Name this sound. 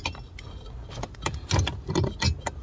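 socket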